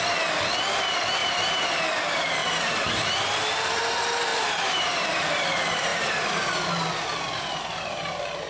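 Parkside PKS 1500 A2 mitre saw run with no load as a first power-on test. Its motor and blade spin up with a loud whine and start to coast down, are switched on again about two and a half seconds in and rise once more, then wind down slowly with a steadily falling whine.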